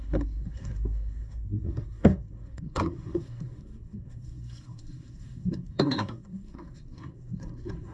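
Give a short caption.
Diesel being poured from a plastic jug into a Racor fuel filter housing, refilling it after a filter change, with trickling and filling sounds. A few sharp knocks from handling the jug and the filter.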